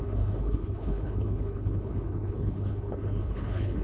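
Hands scrunching and rubbing curly hair, a faint scratchy rustle, over a steady low hum.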